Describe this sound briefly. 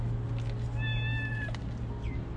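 Young stray kitten meowing.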